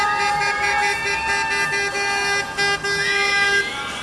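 Boat horn sounding in a run of short blasts, about two a second, with short rising whistles over it; the blasts stop just before the end.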